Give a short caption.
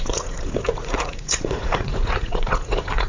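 A person biting and chewing meat off a barbecue pork rib.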